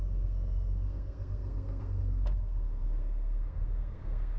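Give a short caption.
Semi-truck diesel engine running at low speed, a steady low rumble heard from inside the cab as the tractor-trailer is manoeuvred back into a loading dock.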